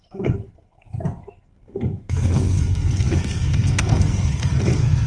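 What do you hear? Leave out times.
Road noise inside a moving car on a wet road: a steady low rumble from the engine and tyres, with an even hiss of rain and tyre spray.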